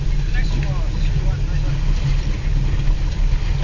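Steady low rumble on a small boat at sea, with faint, indistinct voices of the anglers over it.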